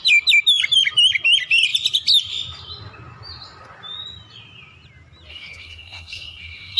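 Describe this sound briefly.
Oriental magpie-robin singing.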